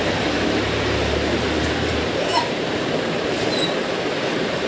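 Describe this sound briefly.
A dog whimpering in a few short, faint high squeaks over a steady background hiss and low hum.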